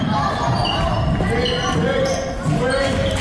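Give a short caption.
Basketball dribbled on a hardwood gym floor, a run of short thumps, with players' and spectators' voices in the echoing gym.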